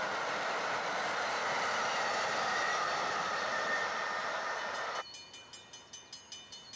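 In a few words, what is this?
train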